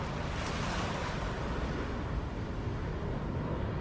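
Small waves washing up on a sandy beach, with steady wind buffeting the microphone.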